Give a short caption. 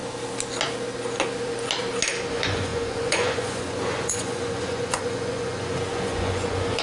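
A dozen or so sharp, irregular metal clinks as hand tools and a steel workpiece are handled at a drill press vise, over a steady machine hum.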